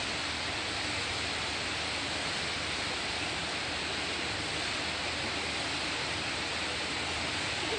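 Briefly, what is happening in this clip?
Large indoor fountain: water from a central jet and stepped cascades splashing steadily into its pools.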